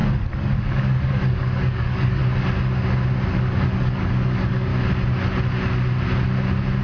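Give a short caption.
Vehicle travelling at a steady speed: an even engine drone holding one pitch, over a wide rushing noise.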